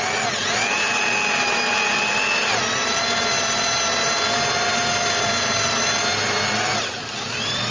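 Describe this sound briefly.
Electric hand drill with a Forstner bit boring holes into a wooden block: a motor whine whose pitch wavers as the bit bites into the wood.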